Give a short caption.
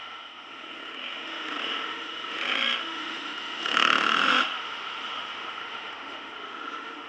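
Off-road dirt bike engine running steadily while the bike is ridden along a rough trail.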